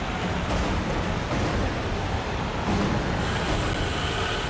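Steady road traffic and vehicle noise, an even rumbling din with no single event standing out.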